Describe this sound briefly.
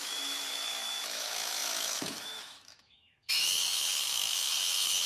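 Cordless drill running with a drill bit, drilling out a battery cable's ring terminal to enlarge its hole for a bigger bolt.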